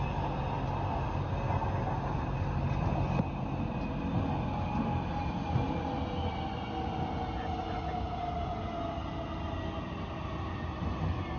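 Siemens A1 metro train running through a tunnel, heard from inside the car: steady wheel and tunnel rumble under the traction motors' whine, which falls slowly in pitch as the train slows. A single clack about three and a half seconds in.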